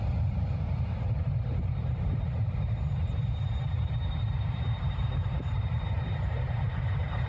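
McDonnell Douglas MD-11 freighter's three jet engines at taxi power as the aircraft turns: a steady low rumble with a faint, thin high whine.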